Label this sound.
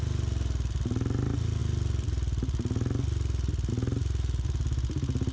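motorcycle engine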